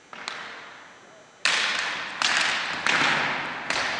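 A series of five sharp knocks, each ringing on with a long echo. They come about a quarter second in, then roughly every three-quarters of a second from about 1.6 s. They are the sound of ball hockey play: the ball and sticks striking the rink boards in a large hall.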